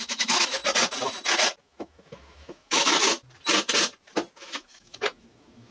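A hand screwdriver being worked, and screws handled, in bursts of quick clicks and rattles. Near the end comes a softer, steady scratching as a pencil marks the plywood.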